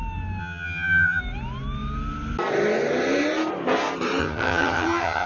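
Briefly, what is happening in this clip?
Police car siren wailing over the low rumble of a moving car: the tone rises, falls slowly and begins to rise again.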